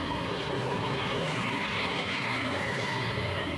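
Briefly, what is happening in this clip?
Jet airliner engine noise at the runway, changing abruptly at several cuts in the footage. While a twin-engine widebody rolls past on the runway, a steady engine hum over the jet noise drops sharply in pitch as the aircraft goes by.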